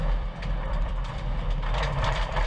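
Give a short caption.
1998 Subaru Impreza 2.5 RS's flat-four engine running hard at stage speed on a gravel rally road, heard from inside the cabin, with a constant clatter of gravel and stones hitting the underbody and wheel wells.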